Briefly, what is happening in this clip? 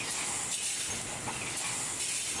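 A 3–6 mm steel wire panel mesh welding machine running.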